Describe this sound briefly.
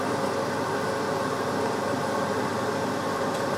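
Kitchen extractor fan running with a steady hum over a large pan of water at a rolling boil, with a couple of light clicks.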